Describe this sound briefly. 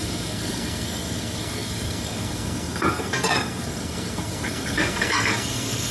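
Seafood, chorizo and rice sizzling steadily in a steel paella pan on a gas range.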